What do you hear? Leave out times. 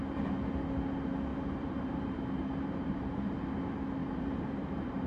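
Running sound of a JR East E231 series 0 commuter train with Mitsubishi IGBT-VVVF drive, heard inside the passenger car at steady speed. The wheels rumble on the rails under a steady hum.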